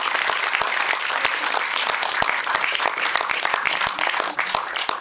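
Audience applauding, a dense crowd of hand claps that starts to fall away at the very end.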